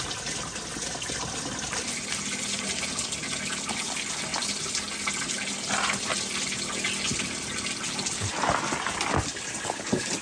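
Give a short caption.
Knife chopping pork fat on a wooden chopping block.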